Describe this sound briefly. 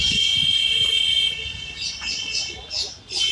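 Birds chirping in the park trees, many short high calls in quick succession.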